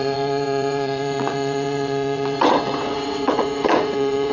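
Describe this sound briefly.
Small battery-powered water pump of a toy kitchen sink humming steadily while it runs. Now and then there is a light knock of plastic toy dishes.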